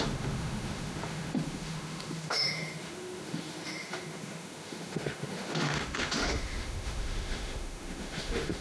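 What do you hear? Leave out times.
A front door's knob and latch clicking as the door is opened and swung shut, with a few knocks and handling sounds.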